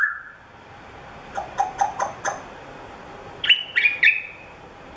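African grey parrot calling: a short rising whistle, then a quick run of five sharp clicks, then three short whistles that step up and down in pitch about four seconds in.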